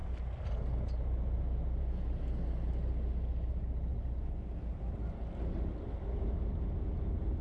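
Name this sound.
boat hull water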